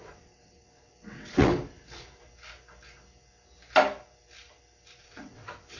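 Two loud knocks about two seconds apart, with lighter clicks and taps between them, from hands-on work with tools on a diesel engine hanging from a chain hoist.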